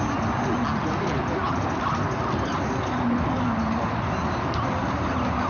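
A flock of Canada geese giving short, low calls every second or so, over steady outdoor background noise with faint voices.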